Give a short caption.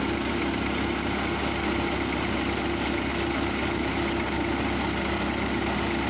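Tractor-powered mustard thresher running at a steady speed, with a constant mechanical hum from the machine and the tractor engine driving it.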